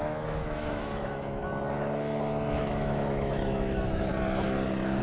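Engine of a large radio-controlled model aeroplane running steadily in flight, its drone growing louder as the plane comes closer.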